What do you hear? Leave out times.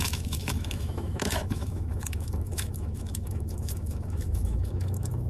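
A garlic clove being peeled by hand: the dry papery skin crackles and tears in a run of small sharp clicks, with a couple of louder snaps. A steady low hum runs underneath.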